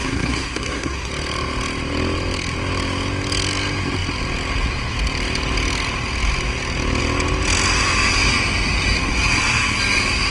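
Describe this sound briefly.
Sport quad ATV engines running on the move, their pitch rising and falling again and again as the throttles are worked, over a steady low rumble.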